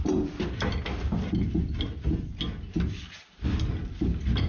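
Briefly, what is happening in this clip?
Pipe wrenches turning threaded steel gas pipe into a fitting: a run of rapid metal clicks and creaks as the threads are tightened.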